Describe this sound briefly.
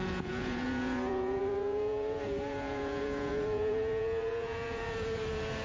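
Suzuki GSX-R600 inline-four racing engine running hard at high revs, its pitch climbing slowly.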